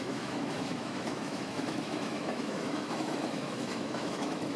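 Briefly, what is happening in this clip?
Double-stack intermodal container well cars of a freight train rolling past: a steady rumble of steel wheels on rail with a clickety-clack from the wheels over the track.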